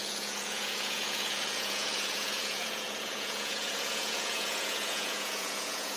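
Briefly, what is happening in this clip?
Two farm tractors' diesel engines running hard under full load in a tug-of-war, coupled rear to rear by a steel bar, with the rear tyres turning on the road.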